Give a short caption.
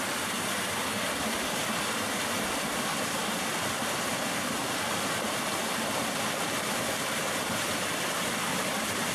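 Small waterfall of a mountain creek cascading down a rock gully and splashing into a pool.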